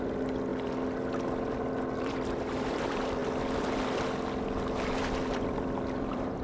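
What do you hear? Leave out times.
Harbour tug's diesel engine running.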